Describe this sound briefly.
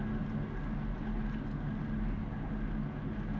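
A motor vehicle engine running steadily amid road traffic.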